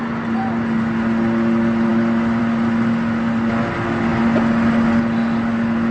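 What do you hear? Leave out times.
Truck-mounted hydraulic loader crane at work: the truck's diesel engine and hydraulic pump run with a steady drone while the crane holds and lowers a load.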